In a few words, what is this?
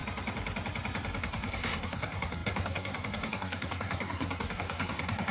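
motorcycle engine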